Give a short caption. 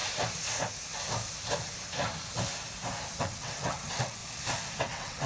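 Steam locomotive pulling away with a train of empty wagons, its exhaust beating in a quick, even rhythm over a constant hiss of steam.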